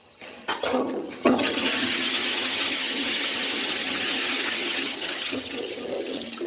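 1980s Royal Doulton Ashton toilet flushing: a few clicks, then a loud rush of water about a second in that holds steady and tapers off from about five seconds in.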